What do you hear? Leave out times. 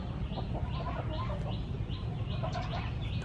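Chickens clucking.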